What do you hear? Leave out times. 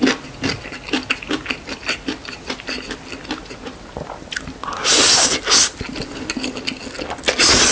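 Close-miked eating sounds: a man chewing and slurping black-bean jjajang noodles, with wet mouth clicks throughout and several loud slurps.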